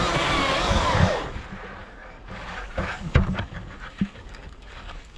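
Husqvarna 542i XP battery chainsaw running in a short burst of about a second and a half, its electric motor and chain whining with a wavering pitch. After it come scattered cracks and rustles of spruce branches.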